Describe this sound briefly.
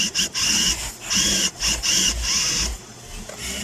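Industrial sewing machine stitching binding tape along the edge of a mattress cover in several short runs, over a steady motor hum.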